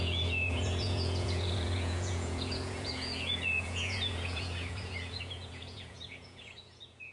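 Birdsong, many quick chirps and trills, over a low steady drone. The whole sound fades out steadily to silence near the end.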